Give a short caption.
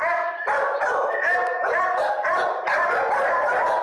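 Kenneled shelter dogs barking, with some howling: many overlapping barks at different pitches in a loud, almost unbroken din.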